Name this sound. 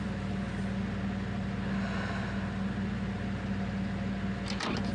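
room tone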